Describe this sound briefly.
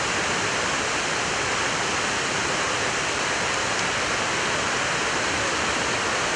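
Waterfall rushing in a steady, even roar of falling water.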